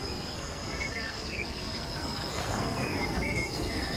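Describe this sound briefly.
Outdoor nature ambience: a steady high insect drone with trilling crickets and scattered short bird chirps, over low background noise that swells and fades several times.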